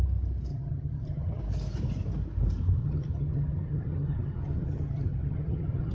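Car driving on a mountain road: a steady low rumble of engine and tyres, with a few faint ticks over it.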